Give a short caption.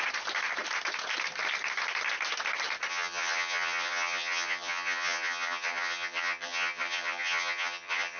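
Audience applauding.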